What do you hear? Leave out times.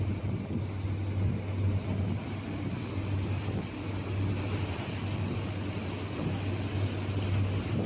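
Small boat's engine running with a steady low drone under the rush of water and wind along the hull.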